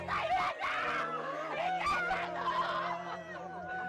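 Several mourners wailing and crying in grief, overlapping voices sliding up and down in pitch, with no clear words.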